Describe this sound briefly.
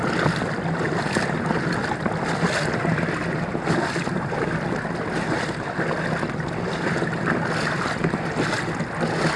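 Floodwater sloshing and churning steadily as a vehicle moves through a flooded street, with a constant low engine hum beneath.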